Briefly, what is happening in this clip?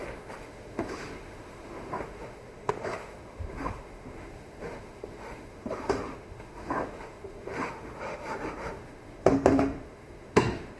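A metal spoon stirring and scraping an onion, garlic and spice masala as it fries in oil in a metal pot, over a low sizzle. Irregular clicks and scrapes of the spoon against the pot.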